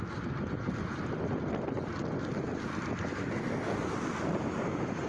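Steady wind noise on the microphone of a camera carried on a moving bicycle, mixed with road traffic passing on the highway.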